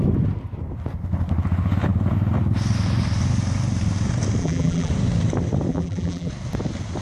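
Motorcycle engine running under throttle as the bike rides through a shallow river, with water spray hissing from about two and a half seconds in.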